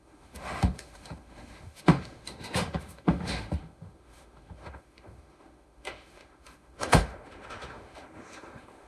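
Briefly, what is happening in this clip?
Scattered knocks and rattles of a kitten playing with a teaser toy, bumping the plastic box it stands on and the wire cage around it, with two sharper knocks among them.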